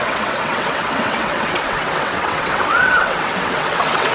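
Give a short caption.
Shallow river running over rocks and pebbles: a steady rushing, babbling sound of flowing water, with a few brief louder moments along the way.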